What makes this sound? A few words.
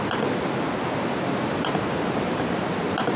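computer mouse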